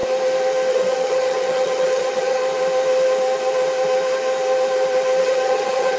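KitchenAid Professional HD stand mixer running at a steady speed, its motor and gearbox giving an even whine as the flat beater works the flour into cookie dough.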